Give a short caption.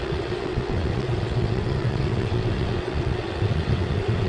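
Training ship's engines running as it comes slowly into harbour to berth: a steady drone and hum, with wind rumbling on the microphone.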